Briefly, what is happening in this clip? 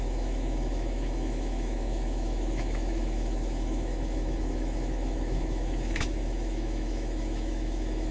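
Steady drone of a longline fishing boat's engine and hydraulic line hauler running.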